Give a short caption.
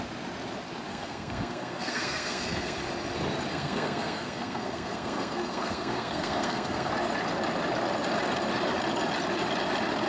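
Shay geared steam locomotive No. 11 moving past at close range, its engine and geared running gear working, with several short bursts of steam hiss.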